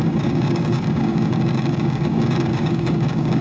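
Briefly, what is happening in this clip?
Steady cabin noise inside a Boeing 777-300ER in flight, the even low rumble of airflow and its GE90 turbofan engines, unchanging throughout.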